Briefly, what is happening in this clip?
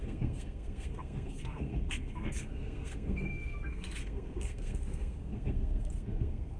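Steady low rumble of a moving train heard from inside the carriage, with scattered light clicks and knocks.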